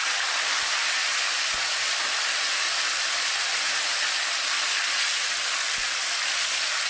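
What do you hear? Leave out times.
Whole mujair (tilapia) fish deep-frying in hot oil in a wok: a loud, steady sizzle, with a few faint clicks.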